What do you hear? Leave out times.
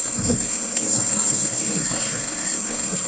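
Steady, high-pitched drone of insects, with a couple of faint falling calls and a few light taps over it.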